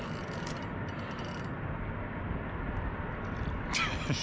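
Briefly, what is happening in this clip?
Fishing reel being cranked in repeated short bursts of high, ratcheting whirr while a hooked fish, taken for a zander, is reeled in, over a steady low rumble.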